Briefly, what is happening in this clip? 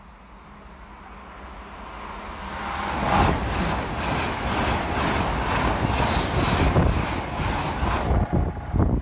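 Freight train wagons rolling past with wheel clatter, cut off abruptly.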